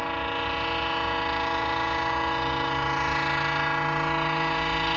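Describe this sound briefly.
Approaching locomotive's air horn sounding for a level crossing.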